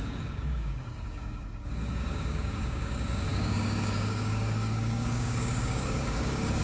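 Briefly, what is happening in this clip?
Ford 7.3-litre turbo diesel with its exhaust chopped off before the rear axle, revved in several short blips, a high whine rising and falling with each.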